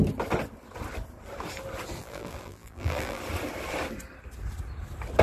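Handling noises on a wooden porch deck as a paint roller on a pole is worked in its tray and someone steps past close by. There is a loud thump shortly after the start, a rustle of clothing and shoes in the middle, and a short sharp knock near the end, over a low rumble of wind.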